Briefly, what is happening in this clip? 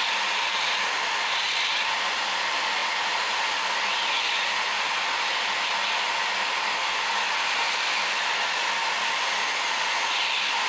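Hot-air heat gun blowing steadily with an even hiss, heating the LED bulb's circuit board held above its nozzle.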